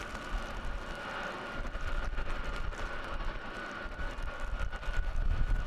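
Boeing C-17A Globemaster III's four turbofan engines running at taxi power: a steady whine over a deep, unsteady rumble that grows louder about one and a half seconds in.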